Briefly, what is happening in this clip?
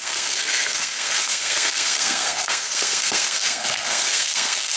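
Plastic bubble wrap crinkling and crackling as it is handled and peeled off a graded comic slab.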